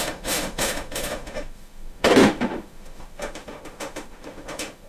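Socket ratchet clicking rapidly, about five clicks a second, as a 17 mm tailgate hinge bolt is undone. Then one loud clunk a little over two seconds in, followed by lighter scattered metal clicks and scrapes.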